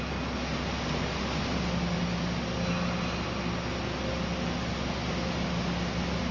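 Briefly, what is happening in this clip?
A steady mechanical drone of broad noise over a faint low hum, even throughout with no strokes or changes.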